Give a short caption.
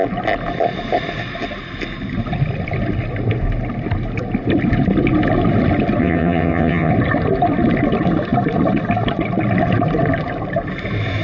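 Scuba exhaust bubbles gurgling and rumbling past an underwater camera.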